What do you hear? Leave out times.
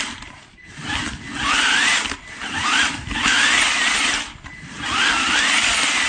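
Kyosho Mini-Z MA-020 AWD RC car's electric motor and gears whining, heard from the camera mounted on the car; the pitch rises and falls with the throttle and drops out briefly several times as the throttle is let off.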